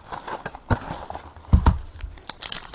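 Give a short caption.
Trading-card hobby box being torn open and its foil card packs handled, with crinkling and tearing of cardboard and wrappers, and a few dull thumps along the way.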